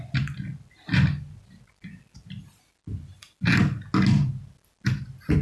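Irregular knocks and clicks of a plastic Lego police car being handled and pushed across a wooden tabletop. The loudest knocks come about three and a half to four seconds in.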